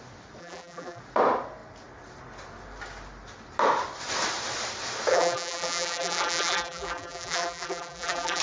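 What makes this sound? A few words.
plastic bag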